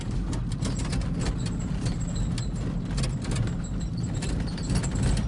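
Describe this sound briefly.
Road noise inside a car driving on a rough dirt road: a loud, steady low rumble of tyres and suspension with many small clicks and rattles.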